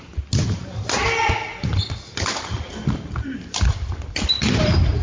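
Badminton rackets striking a shuttlecock in a singles rally, a sharp crack every second or so starting with the serve, echoing in a large gymnasium. Low thuds of players' footwork on the wooden sports-hall floor come between the hits.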